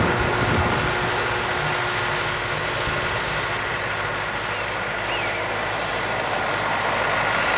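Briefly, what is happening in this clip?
Renault Ceres tractor's diesel engine running steadily as it drives a topper mower through rushes.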